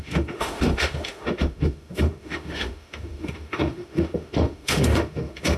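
Plastic clicks, knocks and scraping as a battery backup's circuit board and plastic chassis are handled and pushed back into place with rubber-gloved hands. The knocks come irregularly, and the loudest is near the end.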